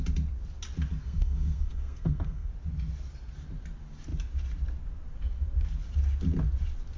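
Scattered clicks and light knocks of hands working a radiator cooling fan assembly and its fittings into place in a car's engine bay, over a low rumble. The fan is a poor-fitting aftermarket part that will not seat properly.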